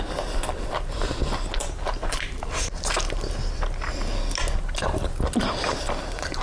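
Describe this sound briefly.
Close-miked eating by hand: a person biting into a curried chicken leg and chewing mouthfuls of curry and rice. It is a continuous run of wet chewing and smacking with irregular sharp clicks.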